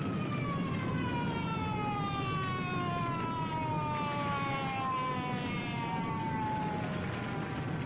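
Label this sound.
fire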